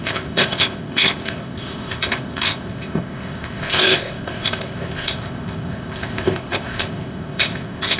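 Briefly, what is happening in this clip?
Irregular metallic clicks, clinks and light knocks as brake pads and their retaining pin are worked into a Hellcat's red brake caliper.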